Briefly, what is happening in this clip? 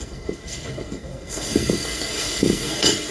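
Cutlery clinking and scraping on plates during a meal, in scattered sharp clinks.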